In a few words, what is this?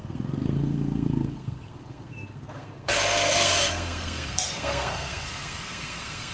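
power tool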